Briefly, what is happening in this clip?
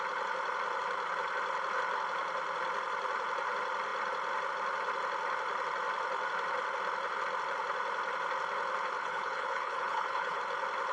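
A vehicle engine's steady drone, unchanging in pitch and level.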